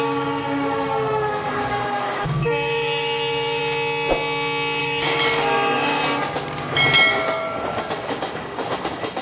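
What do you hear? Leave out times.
Train sounds.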